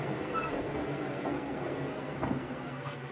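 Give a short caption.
Kintetsu 8810-series electric train running, with a steady rumble, a low hum and a motor whine falling slowly in pitch.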